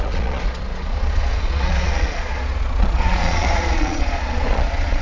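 1977 Ford F-250's engine pulling at low revs as the truck crawls through a deep, frame-twisting rut on a dirt trail, with a steady low rumble and one small knock about two and a half seconds in.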